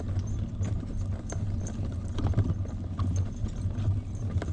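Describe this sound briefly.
Walking on a paved sidewalk: irregular footstep clicks over a steady low rumble.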